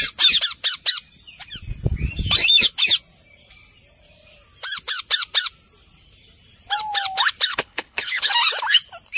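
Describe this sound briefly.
Several birds calling and chirping in irregular bursts, some calls sliding up and down in pitch, with short pauses between the bursts. A faint steady high tone runs underneath.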